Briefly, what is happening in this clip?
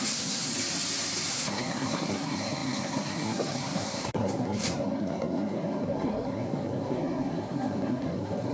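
Electric table-top wet grinder running: its stone rollers churn soaked rice, urad dal and finger millet into idli batter in a steady, dense rush of sound.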